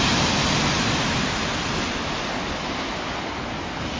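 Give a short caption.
Storm surf on the Black Sea breaking and washing up a pebble beach.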